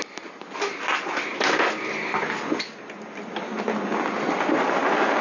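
Light handling noises: scattered sharp clicks and knocks, then a steadier rustling from about halfway through.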